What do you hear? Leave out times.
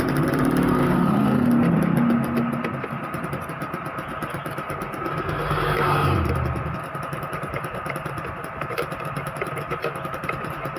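Screwdriver and hands working on an opened inkjet printer as a screw goes back in: scattered light clicks and scrapes of plastic and metal parts.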